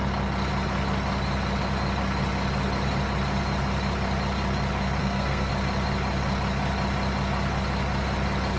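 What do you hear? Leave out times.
Garbage truck engine idling steadily.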